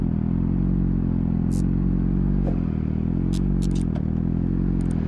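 Motorcycle engine idling steadily, with a few light clicks over it.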